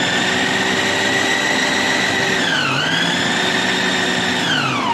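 Electric vegetable chopper's motor running steadily as it grinds minced mutton, with a high whine. The pitch sags briefly about three seconds in, then the motor winds down near the end.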